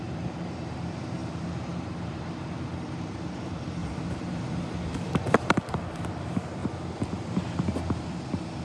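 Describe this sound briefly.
Diesel engine of a front-loading garbage truck running steadily at a distance, with a few faint knocks.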